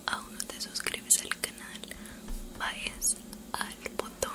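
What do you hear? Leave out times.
A woman whispering in Spanish close to the microphone, with many small, sharp clicks between and within the words.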